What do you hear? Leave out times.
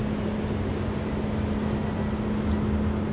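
Steady low drone of ships' engines, with a constant deep hum, from the tug and ferry working in the harbour.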